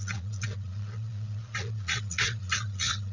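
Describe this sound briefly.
Kitchen sounds during cooking: many light, irregular clicks and taps, coming in clusters, over a steady low hum.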